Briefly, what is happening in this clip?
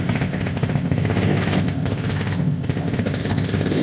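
Dirt bike engine running loud at high revs.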